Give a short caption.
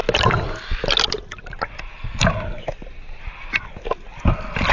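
Water sloshing and gurgling in irregular surges.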